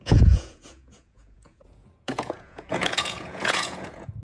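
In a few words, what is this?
ice dispenser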